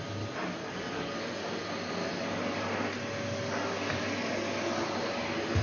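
Hoover Breeze Pets bagless cylinder vacuum cleaner running steadily with a steady whine, its floor nozzle working over carpet. A short thump near the end.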